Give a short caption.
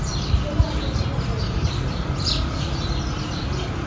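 Birds chirping over and over, over a low rumble of wind on the microphone.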